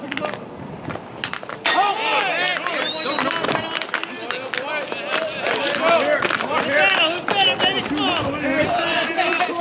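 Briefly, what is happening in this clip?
Several voices of players and spectators shouting and calling out at a baseball game, overlapping throughout.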